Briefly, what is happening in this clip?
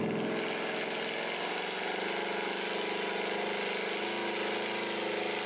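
Chevy mud truck's big-block V8 running hard under load as its tires churn through deep mud and water, with the engine pitch rising and falling.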